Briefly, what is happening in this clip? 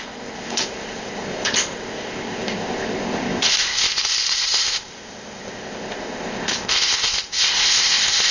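Stick welder arc-welding the steel steering gear shaft: a few short strikes as the arc is started.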